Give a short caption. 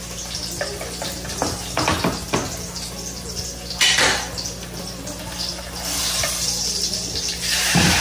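Spoon and ceramic bowls clinking.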